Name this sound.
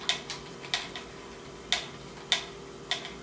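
mount screw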